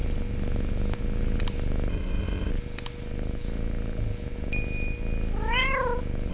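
A domestic cat purring steadily, with a few sharp clicks and a short bright chime about four and a half seconds in, then one short meow that rises and falls about five and a half seconds in.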